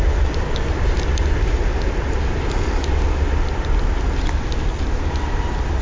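Wind buffeting the microphone: a constant low, fluttering rumble, with a few faint clicks above it.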